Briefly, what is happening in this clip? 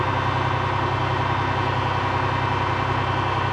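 A heavy vehicle's engine running steadily with a deep, even hum.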